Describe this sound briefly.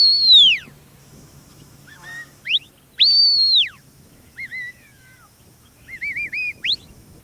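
Sheepdog handler's whistle commands to a working border collie, steering it on the sheep: a long run of sharp, high whistled notes.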